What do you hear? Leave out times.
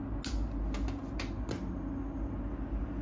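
Small plastic clicks and taps from a USB-C cable being handled and plugged into an Apple 20W USB-C power adapter.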